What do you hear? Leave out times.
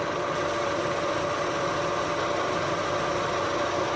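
Metal lathe running while a boring bar cuts the inside of a welded-seam tube housing: a steady machine hum with several held tones.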